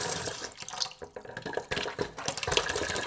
Poznan, Piatkowo district - rusty water
opening a faucet after water shortage. some nasty rumbling coming from the pipes.
Poznań, Poland, 25 March 2015, 12:27